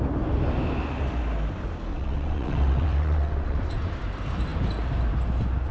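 Steady low rumble of street traffic, strongest in the deep bass.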